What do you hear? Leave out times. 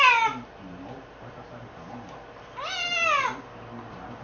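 Tortoiseshell kitten meowing to beg for food.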